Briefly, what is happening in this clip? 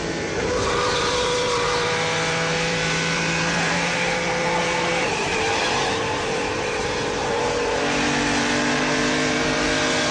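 Ferrari 275 GTB V12 engine driven flat out.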